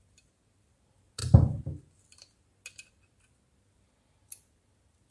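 Hand-held punch pliers squeezed shut to punch a hole through the flattened end of a chainmail ring: one sharp metallic clunk about one and a half seconds in, followed by a few light clicks as the ring and pliers are handled.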